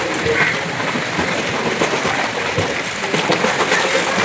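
Swimmer's flutter kick steadily splashing and churning the water.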